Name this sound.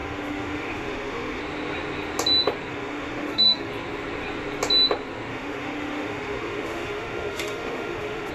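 induction cooker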